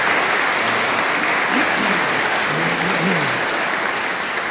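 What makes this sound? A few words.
applause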